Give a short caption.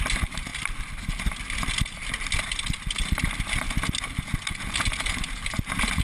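Xprezo Furax mountain bike running fast downhill over a rocky dirt trail: a steady rumble of tyres on dirt and stones, with constant rattling and knocks from the bike, and wind buffeting the microphone.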